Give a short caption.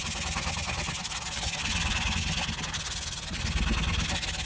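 Stiff brush scrubbed by hand over a cast aluminium Toyota 7A-FE valve cover, a rough rasping in three stretches split by abrupt cuts.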